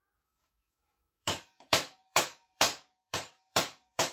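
Mallet knocking a round metal motorcycle part, about two sharp blows a second, starting about one and a half seconds in. The part rings faintly between the blows.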